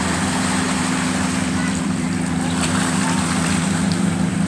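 A boat engine running steadily, a constant low hum that does not rise or fall.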